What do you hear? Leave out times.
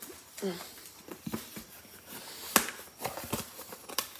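Cardboard box being opened by hand: flaps rubbing and bending with packing paper crinkling, and a few sharp knocks and clicks scattered through.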